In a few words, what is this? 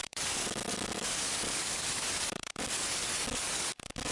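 static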